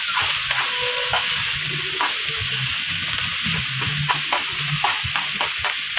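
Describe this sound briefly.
Sliced red onions sizzling in oil on a hot griddle pan.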